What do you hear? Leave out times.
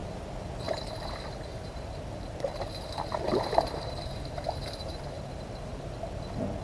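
A hooked carp splashing and sloshing in shallow water at the riverbank as it is brought to a landing net.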